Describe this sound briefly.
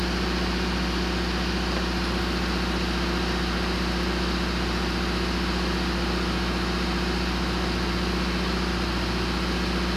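Steady low drone of an idling Sysco diesel tractor-trailer.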